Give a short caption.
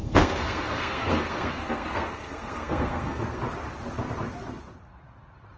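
Thunder from a lightning strike.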